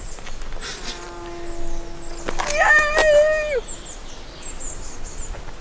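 A woman's drawn-out cheer of "Yay!" about three seconds in, preceded by a faint steady hum and a couple of light clicks.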